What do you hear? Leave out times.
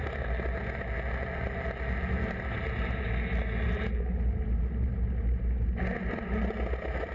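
Twin Yanmar sterndrives running under joystick control, heard underwater beneath the hull: a steady engine and propeller drone with churning water. It swells a few times as the drives are worked.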